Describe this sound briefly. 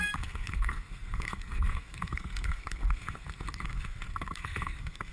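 Bicycle riding over a bumpy snow-covered trail: the ride-mounted camera rattles and knocks over a steady low rumble of tyres and wind.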